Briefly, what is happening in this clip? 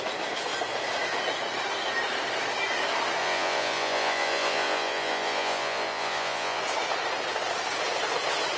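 Double-stack intermodal container train rolling past at speed: a steady rush and clatter of steel wheels on the rails as the well cars go by.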